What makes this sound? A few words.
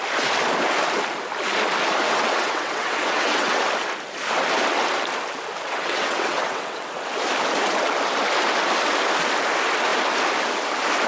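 ocean waves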